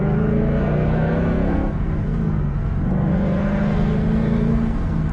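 A 2019 Mustang GT's 5.0-litre V8, breathing through a Corsa Extreme active exhaust and heard from inside the cabin, accelerating up through the gears. The engine note rises, falls at an upshift about two seconds in, climbs again, and falls at a second upshift near the end.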